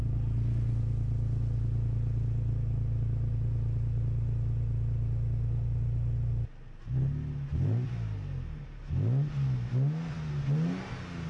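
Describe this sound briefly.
Third-gen Toyota Tacoma pickup's engine and exhaust idling steadily.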